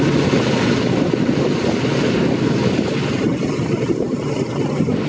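Light aircraft's piston engine and propeller running steadily, heard under wind buffeting the microphone.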